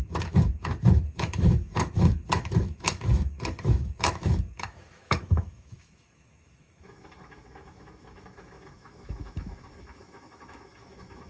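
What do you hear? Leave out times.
A block of Grana Padano cheese rubbed back and forth on a stainless-steel box grater.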